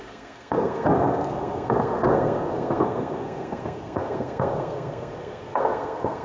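Glass marbles rolling and clattering down a plastic building-block marble track: a rumble with sharp clicks of marble on plastic, starting about a second in and swelling again near the end.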